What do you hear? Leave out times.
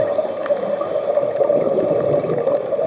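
Scuba diver's breathing heard underwater through the camera housing.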